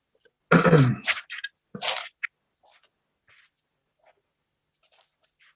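A man speaks briefly, then faint, scattered crisp crunches follow as the peeler blade of a Microplane cabbage tool cuts the leafy stalks away from a cauliflower head.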